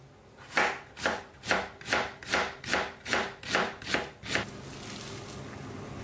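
A chef's knife slicing an onion on a plastic cutting board: about ten crisp chops at a steady two to three a second, each blade stroke ending against the board. A quieter steady noise follows for the last couple of seconds.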